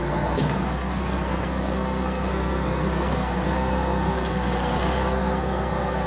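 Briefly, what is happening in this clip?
Skid steer loader engine running steadily at idle.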